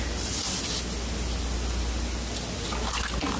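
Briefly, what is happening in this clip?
A handheld adhesive dispenser pressed and run along a paper bow, with paper handled by hand.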